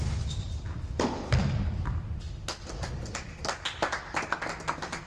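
Tennis ball struck by racquets and thudding on an indoor court as a rally ends, with sharp hits at the start and about a second in. Then a run of quick sharp taps.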